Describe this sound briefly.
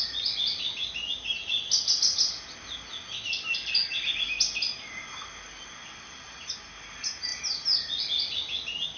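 Songbirds singing.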